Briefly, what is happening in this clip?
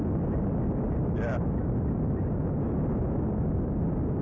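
Strong wind buffeting the camera's microphone: a loud, steady low rush.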